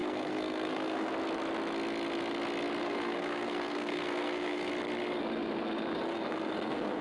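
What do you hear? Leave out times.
Dirt bike engine running under way.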